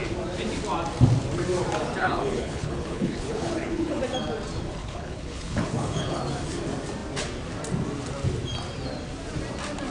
Soundscapes > Urban
The fish market of Venice, il Mercato Di Rialto, in the morning; the walla of people sell / buy fish, general market ambiance, seagulls, plastic bags... Recorded in the morning, winter 2025. AB omni stereo, recorded with 2 x EM272 Micbooster microphones & Tascam FR-AV2